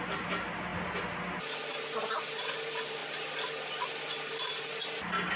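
Light, irregular metallic clicks and ticks of a small wrench working the stem clamp bolts on a balance bike's handlebar clamp.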